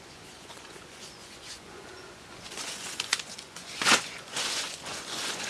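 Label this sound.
leaf rustling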